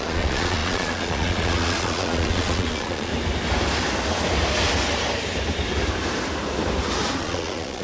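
Miniature ride-on railway train running along its track, a steady rolling clatter of wheels on rails over a low rumble, fading out near the end.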